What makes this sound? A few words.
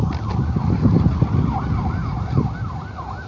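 siren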